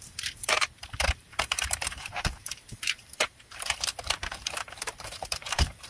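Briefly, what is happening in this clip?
Plastic keycaps being prised off a Commodore 64C keyboard one after another with a small tool.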